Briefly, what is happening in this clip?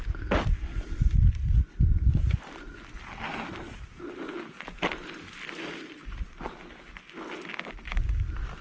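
Mountain bike descending a rough dirt trail: irregular clattering and knocking from the bike going over bumps and loose ground, with low buffeting thumps of wind on the camera microphone.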